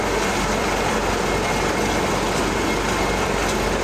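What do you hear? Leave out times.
Coastguard search-and-rescue helicopter, an AgustaWestland AW189, hovering with a steady rotor and turbine din and a low hum.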